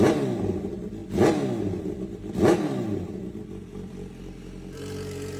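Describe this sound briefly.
Kawasaki H2's supercharged inline-four engine idling and revved in sharp throttle blips through loosely held slip-on aftermarket mufflers, here an Akrapovic can among them, each blip jumping up in pitch and falling straight back.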